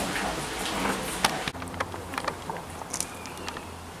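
A sharp click about one and a half seconds in, followed by scattered small clicks and taps over a faint outdoor background.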